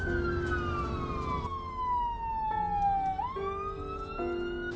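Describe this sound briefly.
Ambulance siren wailing, heard from inside the ambulance.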